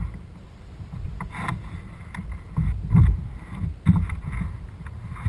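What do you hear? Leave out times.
Irregular knocks and thumps on the deck of a small fishing boat as a fly angler shifts his feet and casts, over a steady low rumble.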